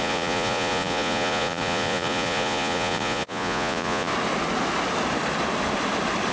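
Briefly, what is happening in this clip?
Small waterfall and stream rushing steadily.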